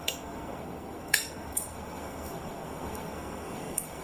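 Metal fork and spoon clinking against a ceramic plate while eating, about four short sharp clinks, the loudest a little over a second in, over a steady low background noise.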